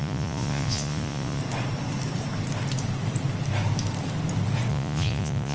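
Pakora batter frying in hot oil in a kadai: a faint sizzle with scattered small crackles, over a low steady hum.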